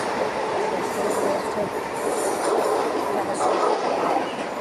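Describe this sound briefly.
Electric suburban local train pulling out of the platform: its traction motors whine in several tones that climb steadily in pitch as it gathers speed, over the rumble and clatter of the wheels.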